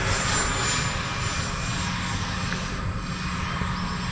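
Electric ducted fan of a Freewing Intruder RC jet (AvantiS v2 fan and motor) running at full throttle in flight: a steady rush of air with a thin high whine that drops slightly in pitch and fades about a second in.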